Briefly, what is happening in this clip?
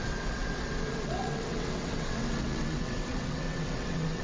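Chiltern Railways Class 168 diesel multiple unit running along the platform under its own power, its underfloor diesel engines making a steady low drone.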